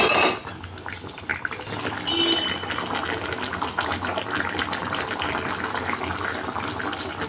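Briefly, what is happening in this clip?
A metal ladle scraping and knocking against a wok, many times in quick succession while chicken curry is stirred.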